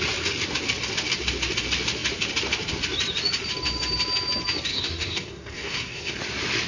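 Pigeons' wings flapping in rapid, even claps as the birds fly and land around the loft, thinning out after about five and a half seconds. A thin, high, steady whistle-like tone sounds for about two seconds in the middle.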